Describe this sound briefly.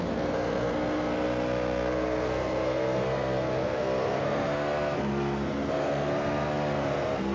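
Motorcycle engine at track speed, heard from on the bike.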